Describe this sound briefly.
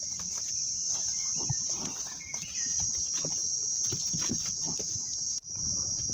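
Steady high-pitched insect chirring, breaking off briefly a few times, over scattered soft clicks and crunches of a calf and sheep chewing banana peels on the grass.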